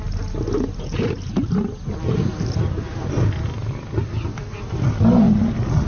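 Lions growling low and rough while feeding on a kill, with louder growls near the end.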